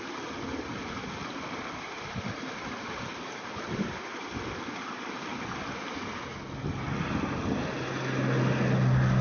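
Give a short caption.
Steady rush of a shallow river running over rocks.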